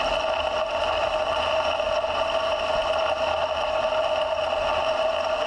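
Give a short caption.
Large engine lathe (American Pacemaker 20x192) turning a 15-inch hydraulic cylinder while an insert parting and grooving tool cuts into it to part off the blind end. The sound is a loud, steady whine with a low rumble and a few faint ticks.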